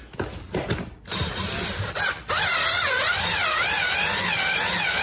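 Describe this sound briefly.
Cordless electric screwdriver driving a screw through a chair armrest into the seat back. A few handling clicks come first.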